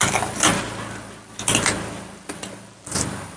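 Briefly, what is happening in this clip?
Close handling noise.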